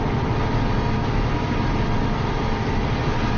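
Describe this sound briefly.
John Deere 8270R tractor running steadily under load while pulling a seed drill, heard from inside the cab as an even engine drone.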